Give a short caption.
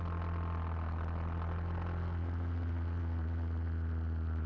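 Racing motorcycle engine heard from an onboard camera, running hard at high revs.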